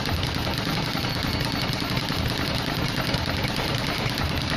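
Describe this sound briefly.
Speed bag being punched nonstop.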